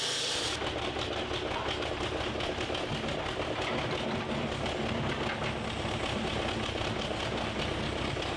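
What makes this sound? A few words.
excavator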